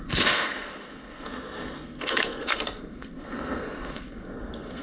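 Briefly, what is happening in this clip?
.22 rimfire rifle shots.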